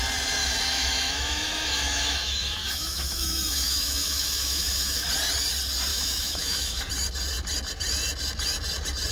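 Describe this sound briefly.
Huina 1593 remote-control excavator's electric motors whining as the arm and bucket dig, the pitch wavering up and down with the load.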